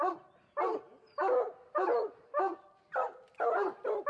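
Several hunting hounds barking up a tree in quick, repeated barks, about two a second. It is the treeing bark that tells the hunters the mountain lion is treed.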